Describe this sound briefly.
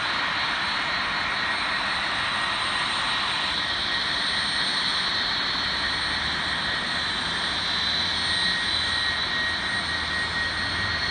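Jet airliner engines at taxi power: a steady rushing roar with a thin high whine.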